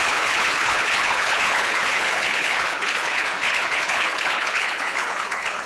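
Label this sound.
applause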